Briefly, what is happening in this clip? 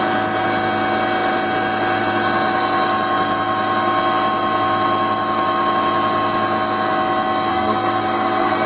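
A Bell 205A-1 (Huey) helicopter, its single Lycoming T53 turboshaft and rotor running steadily, heard from inside the cabin with the door open. The loud turbine whine is made of several steady tones over a deep drone.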